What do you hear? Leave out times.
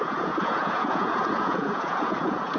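A huge flock of thousands of snow geese calling at once as many take flight.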